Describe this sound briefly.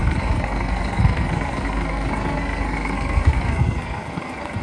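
Scania P94 truck engine running steadily while its Palfinger PK 29002 hydraulic loader crane is operated.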